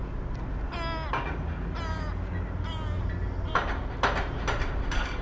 Weymouth harbour, Dorset, UK - Sunday afternoon on Weymouth harbour